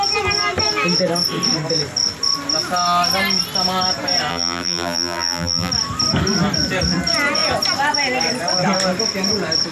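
A cricket chirping steadily, a high even chirp about four times a second, over low talking voices.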